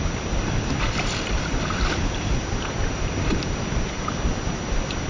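Choppy water lapping and splashing against the hull of a small boat, over a steady low rumble.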